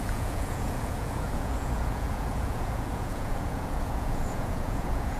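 Wind rumbling on the microphone while a baitcasting reel is retrieved, with one sharp click at the start as the reel engages after the cast. A few faint, short high chirps come and go.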